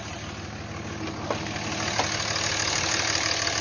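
The 2007 Dodge Ram 2500's 5.9-litre Cummins inline-six turbo diesel idling steadily, growing gradually louder, with two light clicks in the middle.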